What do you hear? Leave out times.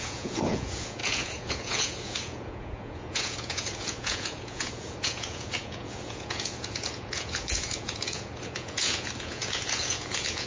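Small clicks, ticks and rattles of dog-wheelchair parts and their packaging being handled during assembly.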